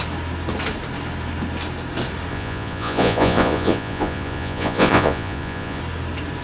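A few small knocks and rustles, then one sharp knock about two thirds of the way in, over a steady low hum.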